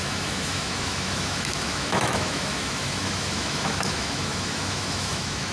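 Metal-on-metal clicks as the gear head of a mini angle grinder is unscrewed and handled with a screwdriver: one sharp knock about two seconds in and a smaller click nearly two seconds later, over a steady low hum.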